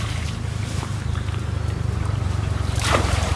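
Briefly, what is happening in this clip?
Flood water sloshing and trickling.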